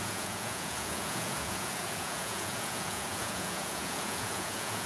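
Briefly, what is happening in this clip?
River water rushing over rocks in a small cascade, a steady splashing rush.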